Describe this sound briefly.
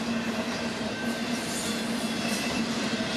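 BNSF intermodal freight train's container and trailer cars rolling past at a grade crossing: a steady loud rumble of steel wheels on rail, with irregular clicks and thin high wheel squeals coming and going.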